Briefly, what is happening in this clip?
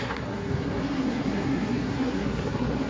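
Perodua Myvi's engine idling steadily, a low even hum.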